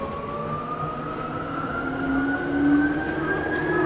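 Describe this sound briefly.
Tokyu 8500 series train's Hitachi traction motors whining as the train pulls away and accelerates.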